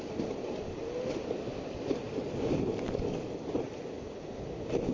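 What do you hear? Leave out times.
Whitewater rapids rushing and splashing around an inflatable raft, a continuous noise with irregular louder surges, with wind buffeting the microphone.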